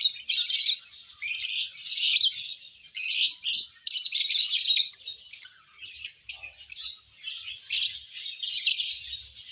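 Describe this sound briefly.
A flock of lovebirds, mostly Fischer's lovebirds, chattering with shrill, high, overlapping chirps.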